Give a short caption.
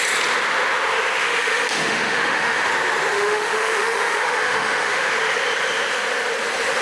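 Go-kart engines running as the karts lap and pass by, their pitch rising and falling as they speed up and slow for the corners.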